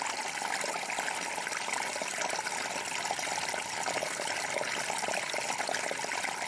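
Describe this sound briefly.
Small forest creek babbling steadily over a rocky bed, an even rush of water with no breaks.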